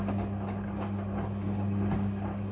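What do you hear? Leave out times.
Midea front-loading washing machine tumbling a wash load: a steady motor hum with the drum turning, and clothes and water sloshing and clicking inside.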